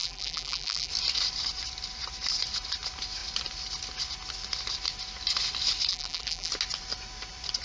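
Sheet of printer paper rustling and crackling as it is slowly folded and creased by hand, with scattered sharp crinkles.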